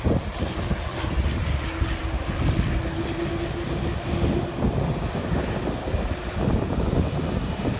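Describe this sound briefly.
Airbus A330 jet engines running at low power as the airliner taxis onto the runway, a steady hum and a faint high whine over a gusty rumble of wind on the microphone.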